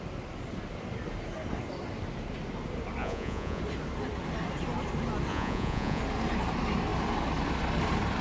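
Road traffic noise with the low engine rumble of a double-decker bus, growing steadily louder as the bus draws up close.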